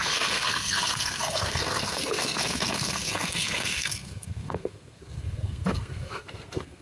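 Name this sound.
pouring water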